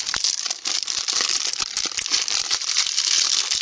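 Clear plastic shrink-wrap on a CD jewel case crinkling and crackling as fingers pick at it and peel it off, with a dense run of small crackles and clicks.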